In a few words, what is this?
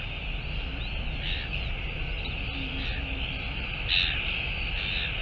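bird colony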